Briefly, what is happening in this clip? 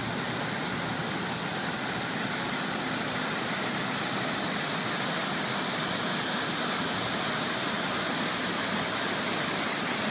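Plaza fountain with a ring of many vertical water jets splashing down into its wide basin.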